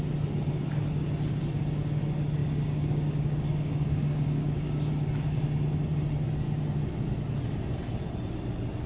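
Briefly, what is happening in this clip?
A steady low mechanical hum, with a few faint ticks over it.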